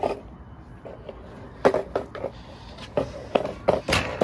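A run of sharp knocks and clatters as an electric scooter is hit and kicked on concrete. There is one loud knock about two seconds in, then several more, the loudest a little after four seconds.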